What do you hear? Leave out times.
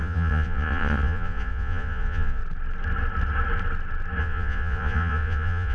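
Steady rumble of wind buffeting the microphone, with tyre noise on asphalt, from a road bike riding at speed.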